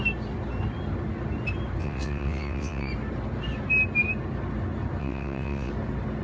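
Birds calling with short, high whistled chirps scattered throughout, two close together about three and a half seconds in, over the low steady hum of the boat's engine.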